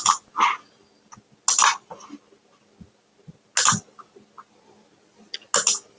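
Computer mouse clicks picked up by a desk microphone: about half a dozen short, faint clicks, several in quick pairs, spaced out over a few seconds.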